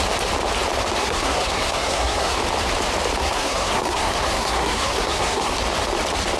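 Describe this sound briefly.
Steady rain falling, a dense, even patter of drops that holds without change.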